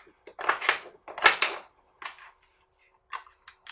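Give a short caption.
Small neodymium magnetic balls clicking and snapping together and rattling as clusters are pulled apart and rearranged by hand and with a plastic card.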